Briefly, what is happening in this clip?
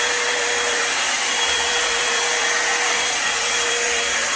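Britânia hot-air brush dryer running steadily: a constant rush of air with a steady motor whine.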